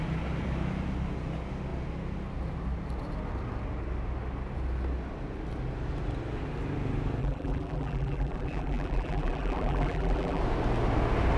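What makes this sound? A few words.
scooter engine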